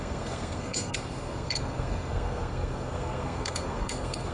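Fork clinking lightly on a plate during a meal: a few short sharp clicks about a second in, and a quick cluster of four near the end, over a low steady background.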